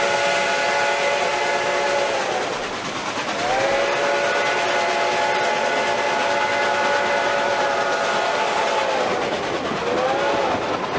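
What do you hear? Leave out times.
Reading & Northern 2102 steam locomotive's chime whistle sounding two long blasts, one short and one long, the grade-crossing signal. Each blast is a chord of several notes that sags in pitch as it sounds and closes. Under it, the passenger cars rattle and clatter steadily past.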